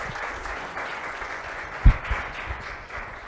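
Audience applauding, fading away toward the end, with one low thump about one and a half seconds in.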